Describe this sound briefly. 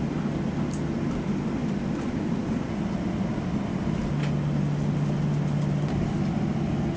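Cabin noise inside a Boeing 737-900ER.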